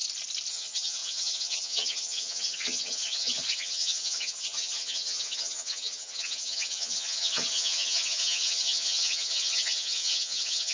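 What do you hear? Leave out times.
Luffa (patola) fritters deep-frying in hot oil in a metal wok.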